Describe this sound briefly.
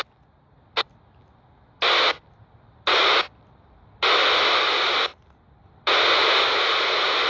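Handheld scanner tuned to FM on the 27 MHz CB band, its squelch opening and closing as it steps through the channels.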